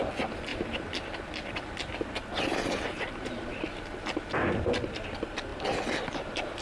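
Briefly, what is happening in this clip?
Close-up mouth sounds of a person chewing mutton curry and rice: a run of quick wet clicks and lip smacks. A few louder noisy bursts come in between.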